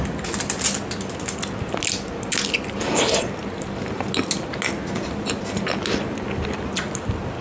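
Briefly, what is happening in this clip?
Close-miked eating sounds of masala-fried hard-boiled eggs being bitten and chewed, with frequent irregular sharp mouth clicks and smacks.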